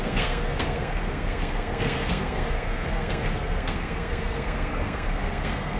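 Steady low rumble of bus-station background noise, with a faint steady hum and a few short faint clicks scattered through it.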